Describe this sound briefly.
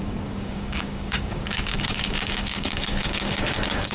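Derwent paint pen being shaken.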